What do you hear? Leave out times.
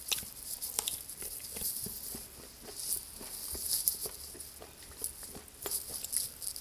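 Close-up eating sounds of fried chicken wings eaten by hand: chewing and crunching with a scattered run of small clicks and mouth smacks, and fingers pulling the meat apart.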